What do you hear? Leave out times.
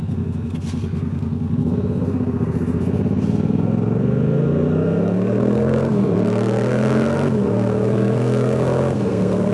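Yamaha R7's parallel-twin engine through a Toce full-system exhaust, accelerating hard.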